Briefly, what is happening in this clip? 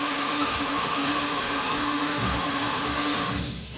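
A bathroom tap running into a sink.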